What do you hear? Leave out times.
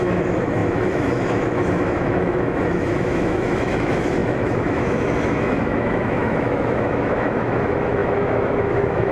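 Interior running noise of a Sendai City Subway Namboku Line 1000 series car under way between stations: a steady, loud rumble of wheels on rail, with a few faint steady tones.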